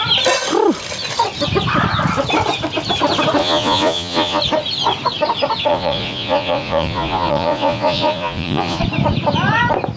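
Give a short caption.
A flock of young chickens peeping rapidly in quick, high chirps while they feed.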